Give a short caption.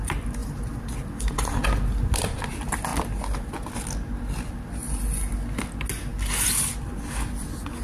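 Paper pages of a ring-bound desk calendar being handled and flipped: scattered crinkles, rustles and light clicks.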